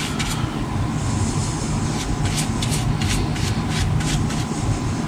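Small bristle paintbrush stroking and dabbing thick peroxide bleaching cream onto a deer skull: faint, irregular scratchy brush strokes over a low steady hum.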